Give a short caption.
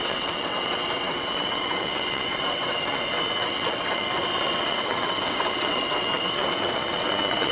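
Steady mechanical hum of running machinery with several constant high-pitched whines.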